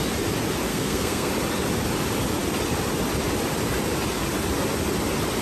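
Steady rushing noise of sea surf washing on a beach, with no distinct breaks or changes.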